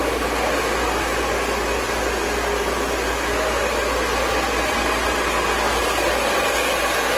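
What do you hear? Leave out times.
Handheld hair dryer blowing steadily while hair is blow-dried, loud and close to the microphone.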